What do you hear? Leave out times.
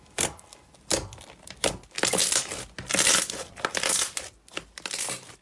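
Hands stretching, squeezing and pressing slime in a bowl, giving sharp, sticky pops and crackles at irregular intervals.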